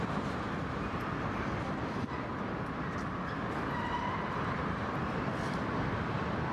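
Freight train of shipping containers rolling across a steel truss railroad bridge: a steady rumble of wheels on rails, with a faint thin squeal around the middle and again near the end.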